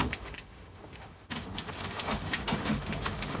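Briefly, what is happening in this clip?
Sailboat coming about.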